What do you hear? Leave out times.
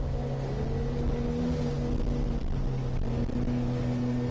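Outboard motor of a jet boat running steadily under way.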